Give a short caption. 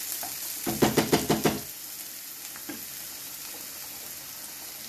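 Diced red onion sizzling in olive oil in a nonstick frying pan, stirred with a spatula that scrapes and clicks against the pan.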